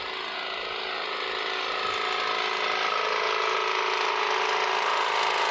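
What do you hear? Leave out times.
Small portable generator engine running steadily.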